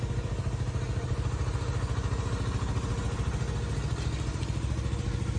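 An engine idling steadily nearby, a low, evenly pulsing rumble.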